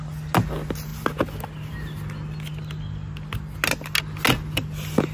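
Sharp plastic clicks and clatter from a small Makita screwdriver-bit case being opened and bits handled in it, about six separate clicks spread out, over a steady low hum. The sound cuts off suddenly near the end.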